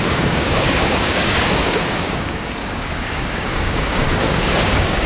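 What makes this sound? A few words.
ocean waves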